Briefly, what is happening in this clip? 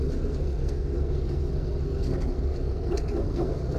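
1988 Ford Mustang's engine running at steady part throttle, heard from inside the cabin over road and wind noise.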